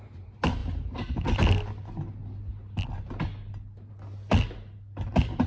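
Handling noise from a phone camera being picked up and carried: a scattering of sharp knocks, clicks and rustles, over a low steady hum.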